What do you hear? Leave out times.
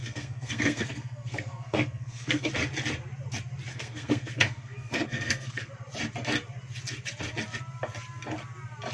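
Pestle grinding shallots, garlic and chilies into a spice paste in a small Indonesian cobek mortar: irregular scraping and knocking strokes, done slowly so the small mortar doesn't splatter. A steady low hum runs underneath.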